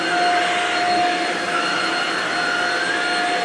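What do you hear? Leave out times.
Shark Rocket DuoClean vacuum running steadily as it is pushed over a shaggy rug: a constant motor whine, with a higher tone that wavers as the head moves.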